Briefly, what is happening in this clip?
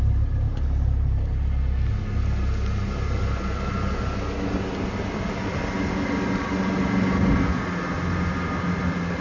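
A boat's engine running under way with a steady low rumble.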